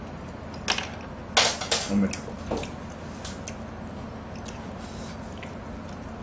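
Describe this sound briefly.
A handful of short, sharp clatters and knocks.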